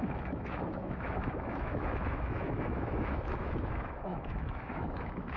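Seawater splashing and rushing around a surfboard-mounted camera as a surfer paddles through the surf, his arm strokes churning the water. It is a continuous, loud wash of splashes.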